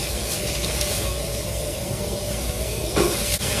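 Low, steady sizzle of food cooking on hot griddles: nopal cactus paddles on a ridged grill pan and masa huaraches on a flat comal.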